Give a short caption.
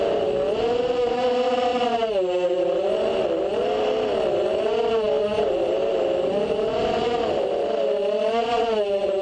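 FPV quadcopter's motors and propellers whining in flight, the pitch rising and falling again and again as the throttle changes.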